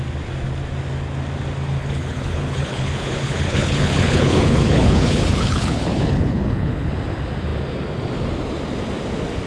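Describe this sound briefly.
Sea surf breaking and washing over the boulders of a rocky shore, with wind on the microphone.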